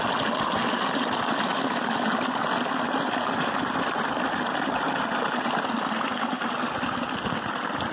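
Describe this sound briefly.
Small mountain creek pouring over a short drop into a shallow pool.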